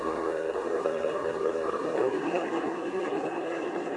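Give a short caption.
2016 Ford Mustang Shelby GT350's 5.2-litre flat-plane-crank V8 idling steadily through its exhaust.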